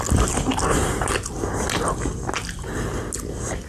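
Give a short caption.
Close-miked chewing of French fries, with irregular sharp clicks and crunches of the mouth and teeth.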